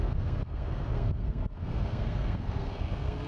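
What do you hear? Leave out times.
Rabtech-turbocharged engine pulling while the vehicle drives along the road, heard from a hood-mounted camera with heavy road and wind noise.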